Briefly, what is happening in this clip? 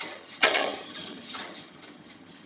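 Small bristle paintbrush, wet with kerosene, scrubbing and flicking across the plastic blades of a CPU cooler fan. It makes rapid scratchy rustles and clicks.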